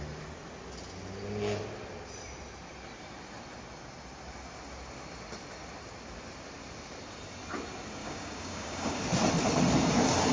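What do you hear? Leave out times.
Electric passenger train running past close along a station platform.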